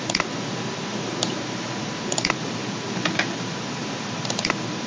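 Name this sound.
computer mouse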